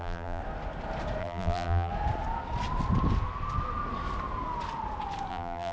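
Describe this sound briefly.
A siren wailing.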